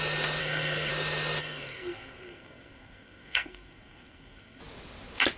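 A few sharp clicks from handling a microphone cable's newly fitted XLR plug: a faint one, a clearer one a little past the middle, and the loudest just before the end.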